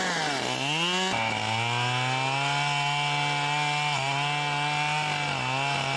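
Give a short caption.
Husqvarna two-stroke chainsaw running at full throttle while ripping lengthwise along a log. The engine pitch sags and recovers several times as the chain loads up in the cut.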